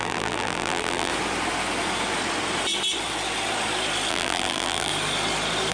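Hino cargo truck's diesel engine running under a steady rush of road and wind noise as the truck pulls round a tight bend, with a brief dropout about two and a half seconds in.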